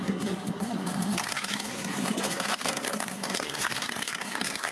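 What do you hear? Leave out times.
Twin-shaft shredder running with a steady motor hum as its cutters chew through a block of jelly.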